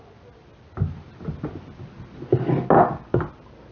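Kitchen knife knocking on a wooden cutting board as it cuts through a bar of homemade orange Turkish delight, with several separate knocks and the loudest near the end.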